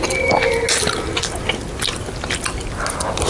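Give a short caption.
Close-miked eating sounds.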